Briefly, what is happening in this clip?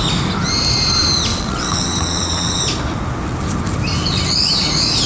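A bird calling. First comes a run of about six short, high notes.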